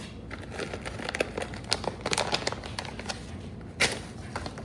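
Paperboard box of seed packets being opened and handled by hand: crinkling and scattered small clicks of paper and card, with a louder crackle about four seconds in.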